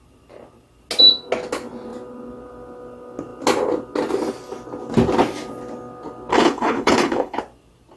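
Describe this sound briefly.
Bokuk portable air cooler being switched on and tested.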